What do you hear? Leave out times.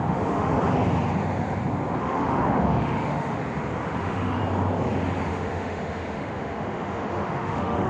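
Road traffic passing: cars swell and fade several times over a steady roadside rumble.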